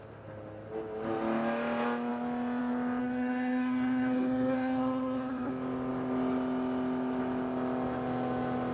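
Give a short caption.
BMW M4 GT4 race car's twin-turbo inline-six heard from inside the cockpit.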